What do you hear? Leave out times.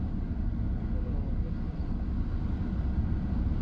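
Engine drone and road noise inside a vehicle's cab while it drives along steadily.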